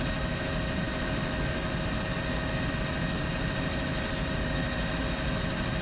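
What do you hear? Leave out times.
Bell helicopter in flight heard from inside the cabin: a steady engine and rotor drone with a few constant whines over it.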